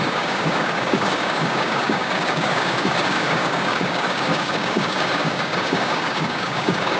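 Rain falling on a car, heard from inside the cabin: a steady hiss with scattered, irregular taps of drops hitting the roof and windshield.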